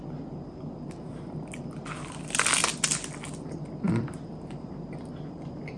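A bite into a nori-wrapped rice ball, the seaweed wrapper crunching loudly about two and a half seconds in, followed by quieter chewing.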